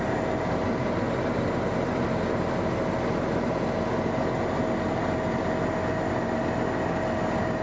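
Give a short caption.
Tractor-mounted Valentini FR shredder running, its rotor grinding brush and roots.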